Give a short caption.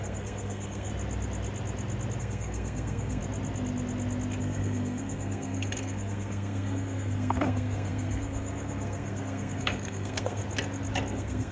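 A steady, high-pitched, evenly pulsing trill over a low steady hum.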